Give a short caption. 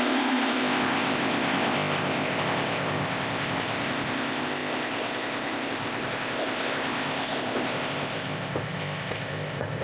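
Motorcycle engine running steadily at road speed under a heavy rush of wind noise.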